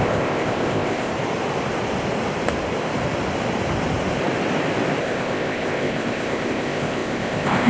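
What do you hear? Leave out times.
River rapids.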